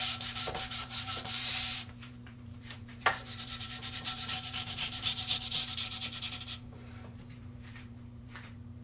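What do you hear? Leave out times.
Hand sanding with sandpaper, scuffing the surface of a fiberglass rocket airframe tube along a fin root to key it for epoxy fillets.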